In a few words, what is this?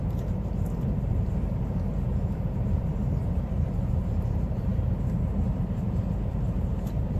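vehicle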